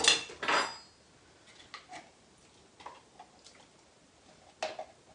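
Crushed pineapple being scraped out of a tin can into a bowl with a spatula. A brief clatter in the first second, then soft, scattered wet scrapes and taps.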